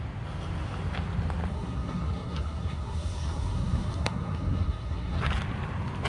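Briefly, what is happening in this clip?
Chevrolet Silverado 2500HD Vortec Max's gasoline V8 idling steadily, with a few light clicks and footsteps on gravel.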